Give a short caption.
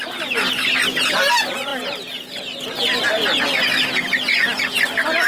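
A crowd of caged chickens, young birds and chicks, calling all at once.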